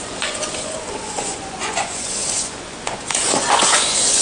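Plastic film and paper rustling and crinkling as a rolled diamond-painting canvas and its protective paper sheet are handled. It is faint at first and louder from about three seconds in.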